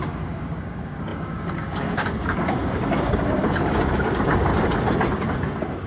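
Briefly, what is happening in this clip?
Cat 312E hydraulic excavator running on its diesel engine as the boom and arm work and the machine moves on its tracks.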